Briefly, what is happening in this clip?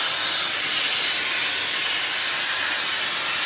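OHJUMP T9 brushless high-speed hair dryer with its diffuser fitted, running steadily and blowing air with a continuous high hiss that shifts a little as the dryer is moved around the head.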